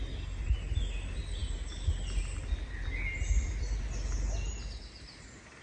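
Woodland songbirds singing in short chirpy phrases, faint, over low thuds and rumble from walking with the camera that fade out about five seconds in.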